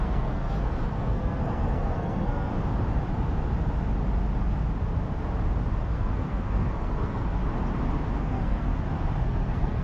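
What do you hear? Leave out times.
Steady road traffic noise from a busy city street.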